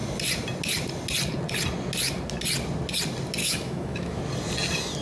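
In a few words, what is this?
vegetable peeler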